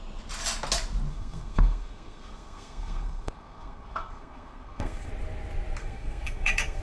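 Tableware being handled on a table: scattered knocks and clinks of dishes and food containers, the sharpest knock about one and a half seconds in and a small cluster of clinks about six and a half seconds in.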